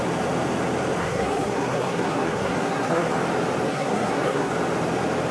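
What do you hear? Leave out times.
Pitts biplane's piston engine and propeller running steadily in flight, a loud unbroken drone heard from inside the cockpit.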